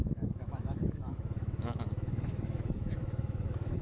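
Motorcycle engine running steadily while riding along a dirt road.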